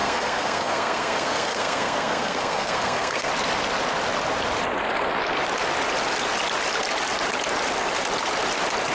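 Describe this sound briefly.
Fast-flowing river rushing over rocks, a steady watery rush.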